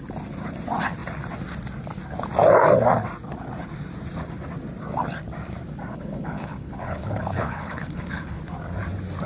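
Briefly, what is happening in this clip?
Dogs, Kangals among them, vocalizing in short outbursts as they play-fight: rough play noises, not a real fight.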